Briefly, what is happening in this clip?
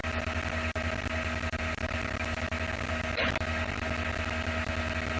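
A steady electrical-sounding hum with several fixed tones, broken by a few short sharp clicks.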